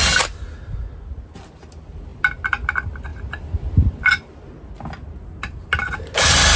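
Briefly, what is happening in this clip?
Cordless drill with a step drill bit boring out a hole in a plate clamped in a vise, widening it one step at a time.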